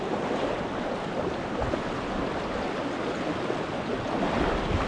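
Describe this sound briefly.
A small rocky stream rushing over rocks and riffles: a steady rush of water.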